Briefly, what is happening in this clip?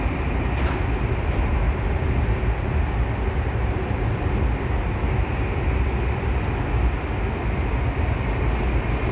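Shinkansen bullet train running, heard from inside the passenger car: a steady deep rumble with a few faint clicks.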